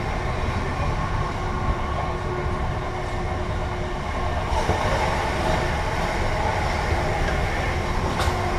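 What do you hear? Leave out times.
Interior of a Class 376 Electrostar electric multiple unit running at speed: a steady low rumble of wheels on track with a whine of several steady tones from the traction equipment.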